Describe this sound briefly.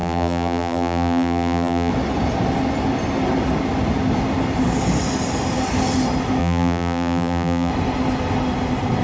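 Train running along the line: a continuous rumble of wheels on rail with a steady hum.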